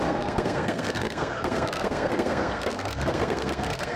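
Aerial fireworks going off, with a dense run of rapid cracks and pops from crackling shells bursting in quick succession.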